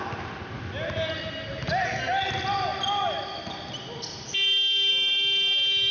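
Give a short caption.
Indoor basketball game: players' voices and a basketball bouncing echo in a large gym.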